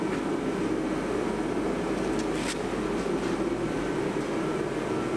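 A steady mechanical drone at an even level, with a couple of faint clicks.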